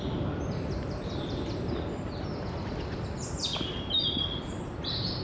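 Small songbirds calling over a steady low background rumble. First comes a quick run of repeated high notes, then a few sharper chirps, one of them sliding down in pitch.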